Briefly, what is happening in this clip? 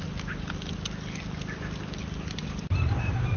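Light crackling of embers smouldering in a clay pit oven, over a steady low rumble.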